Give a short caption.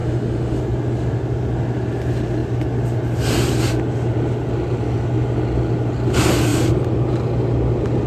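Kitten purring close to the microphone over a steady low hum, with a few brief rustling bumps against the mic.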